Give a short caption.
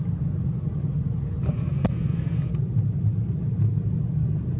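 A steady low rumble.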